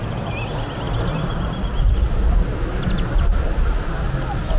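Outdoor rural ambience: uneven low gusts of wind rumbling on the microphone, with a few faint bird chirps.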